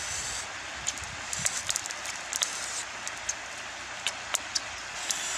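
Whole fish grilling on a green-stick rack over embers: a steady hiss with sharp crackles and clicks scattered through it, as hands handle and turn the fish on the rack.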